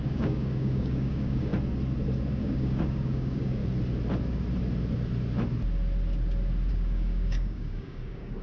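Tractor engine running, heard from inside the cab, with a faint click about every second and a quarter. The engine is shut off about eight seconds in.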